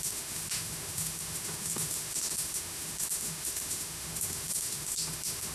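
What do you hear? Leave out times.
Campfire of burning wood crackling: irregular sharp pops and snaps, some louder than others, over a faint low steady rumble.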